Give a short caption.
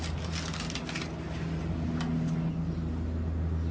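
A low droning tone.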